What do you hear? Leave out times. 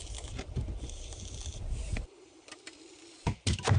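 Hand work with wood and tools.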